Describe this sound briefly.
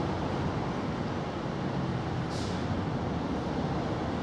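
Steady outdoor background rumble, like distant road traffic.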